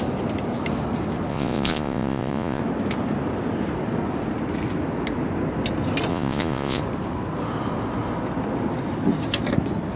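Metal engine-oil dipstick of a semi truck being handled and wiped with a rag: scattered light clicks and scrapes, clustered about five and a half seconds in and again near the end, over a steady background hum.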